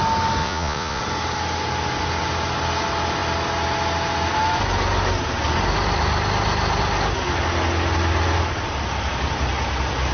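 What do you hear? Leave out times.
Engine of a Chao Phraya express boat running steadily under way, with water rushing along the hull.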